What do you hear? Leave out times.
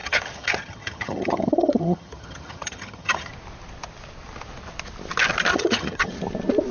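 Domestic pigeons cooing.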